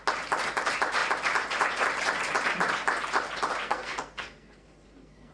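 Audience applauding for about four seconds, then dying away quickly.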